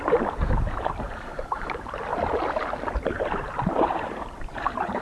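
Kayak paddle working through the water: a run of small splashes and drips as the blade dips and lifts, over a steady wash of water against the hull.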